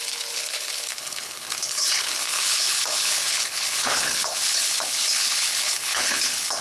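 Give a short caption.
Shrimp and egg fried rice sizzling in a wok while a metal slotted spatula scrapes and knocks against the wok as the rice is stirred and tossed.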